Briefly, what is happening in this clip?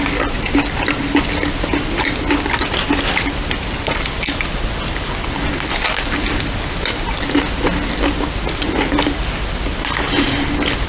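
A person chewing a Subway sandwich close to the microphone, with scattered crunches and small clicks.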